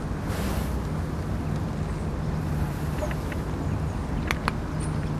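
Two sharp clicks close together, the tail-cap push switch of a Led Lenser P7.2 flashlight being pressed to switch the lamp on, over steady outdoor background noise. A brief rustle comes under a second in.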